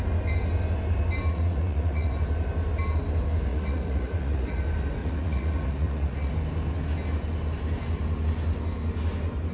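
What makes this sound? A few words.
freight train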